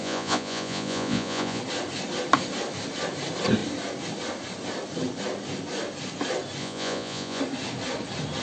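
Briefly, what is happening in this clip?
Continuous rasping and scraping against wood, with a few sharp clicks.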